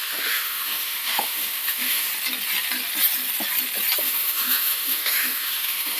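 Wooden spatula stirring and scraping potato and green bean pieces around a nonstick frying pan, with scattered knocks against the pan, over a steady sizzle as the vegetables fry dry near the end of cooking.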